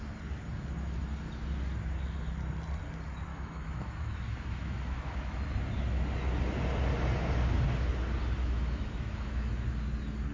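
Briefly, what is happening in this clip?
Low rumble of traffic on a nearby highway.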